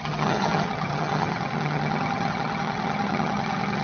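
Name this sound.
diesel engine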